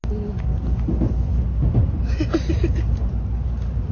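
Steady low rumble of a bullet train running, heard inside the passenger carriage, with a few short higher sounds about two and a half seconds in.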